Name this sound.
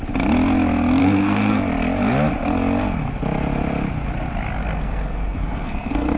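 dirt bike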